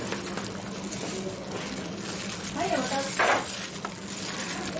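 Gloved hands working sticky rice into a plastic rice mould: plastic crinkling and rubbing, with a brief louder scuff about three and a half seconds in as the mould is moved onto a plate, over a steady background hiss and low hum.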